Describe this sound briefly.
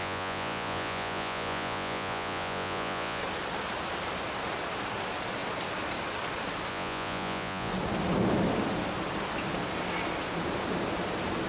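Steady rain falling on a surface, with thunder rumbling in low swells.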